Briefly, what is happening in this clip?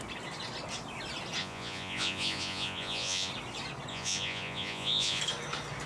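Birds chirping repeatedly.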